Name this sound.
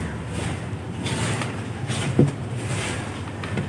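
skinning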